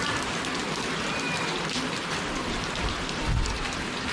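Rain falling on a wet concrete path, a steady hiss with scattered sharp drop ticks. A low thump comes about three and a half seconds in.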